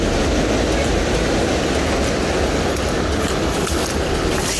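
Steady rushing of the river current close to the microphone, with a low rumble under it. A few sharp clicks come near the end as the aluminium landing-net pole is handled.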